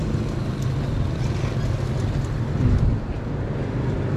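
Motor vehicle running steadily while moving along a street, with a dense low rumble of engine and wind noise and a brief louder surge about three seconds in.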